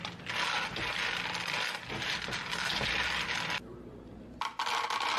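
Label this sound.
corn sheller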